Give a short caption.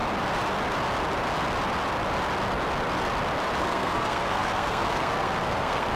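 Loud, steady rush of wind and electric motor and propeller noise, picked up by a camera riding on an F27C Striker RC flying wing in flight.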